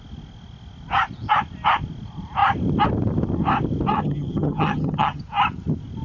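Herding dog barking at a bunch of steers to drive them, with about ten short barks in quick runs of two or three, starting about a second in.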